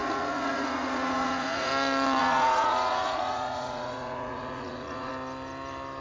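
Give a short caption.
The small two-stroke petrol engine (CRRC Pro GF26i) of a quarter-scale Yak 54 RC aerobatic plane, running in flight. Its pitch and loudness rise and fall several times as the plane manoeuvres and passes overhead.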